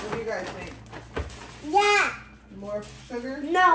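Children's voices calling out, with short bursts without clear words about two seconds in and near the end. Under them, the crinkle and light knocks of a plastic zip-top bag of cereal and powdered sugar being handled.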